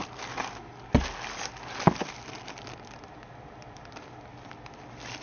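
Plastic parts bags crinkling and rustling as hands rummage through a plastic tub of bagged engine parts, with a few sharp clicks: one about half a second in, one about one and a half seconds in, and one near the end.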